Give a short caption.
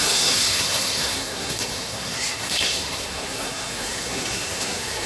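Water spraying from a hose onto a brick wall.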